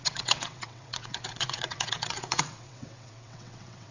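Typing on an NEC laptop keyboard: a quick, uneven run of key taps that stops a little before three seconds in, over a steady low hum.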